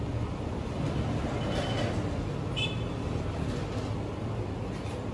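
Steady low background rumble, with a short high-pitched ring about two and a half seconds in.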